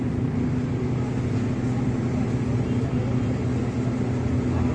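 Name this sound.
hum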